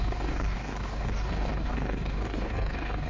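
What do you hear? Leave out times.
Helicopter in flight, heard from inside the cabin: a steady, even drone of rotor and engine with a few faint high steady tones running through it.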